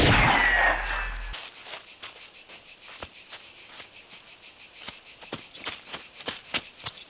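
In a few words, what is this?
gunshot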